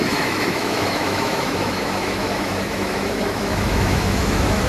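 Steady low mechanical hum with an even rush of air noise, the low hum growing a little louder about four seconds in.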